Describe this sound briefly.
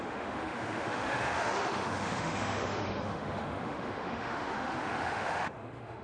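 Street traffic, with a van driving past close by.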